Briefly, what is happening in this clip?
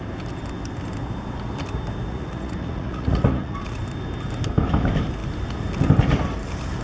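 SEPTA Kawasaki light rail vehicle approaching on street track, its running noise growing louder over steady road traffic.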